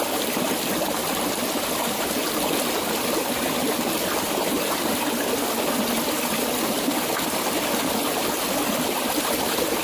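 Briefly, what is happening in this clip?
Shallow rocky stream flowing and trickling steadily.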